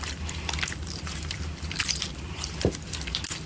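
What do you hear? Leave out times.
Thick slime being squeezed and kneaded by hand, giving off faint, irregular sticky pops and crackles, some in quick clusters and a few louder snaps, with a couple of short quieter pauses.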